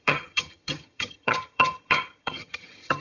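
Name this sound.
mortar and pestle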